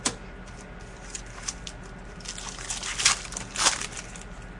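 Trading cards and their packaging being handled, rustling and sliding. There is a sharp click just after the start and a flurry of louder rustles about three to four seconds in.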